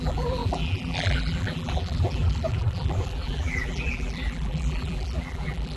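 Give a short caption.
A flock of backyard chickens foraging, giving a few short, soft clucks and scattered high chirps over a steady low rumble.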